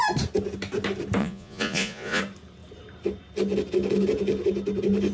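Small pumpkin-carving saw cutting through the rind of a pumpkin: scattered scrapes and clicks, then a run of quick back-and-forth sawing strokes from a little past halfway.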